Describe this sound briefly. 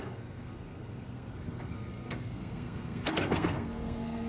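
Tata Hitachi Shinrai backhoe loader's diesel engine running steadily, with scattered knocks and scrapes as its bucket digs into and shifts broken concrete rubble.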